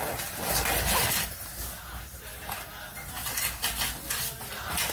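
A zipper being pulled open around a small fabric carry case, loudest about a second in, followed by rustling and a few light clicks as the case is opened and handled.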